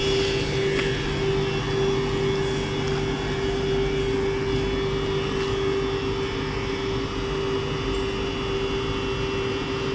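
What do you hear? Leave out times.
Alstom WAG12B electric locomotive standing with its machinery running.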